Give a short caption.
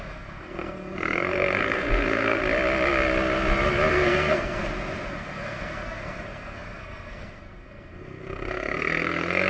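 Motocross bike engine heard from a camera mounted on the bike, revving hard and easing off again and again as the rider accelerates along the track, its pitch climbing and dropping with each surge.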